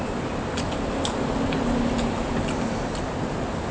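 Close-up eating sounds: scattered wet mouth clicks and smacks from chewing grilled chicken by hand and licking fingers, with a brief low hum about one and a half seconds in.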